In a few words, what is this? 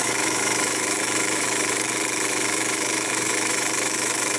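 drill press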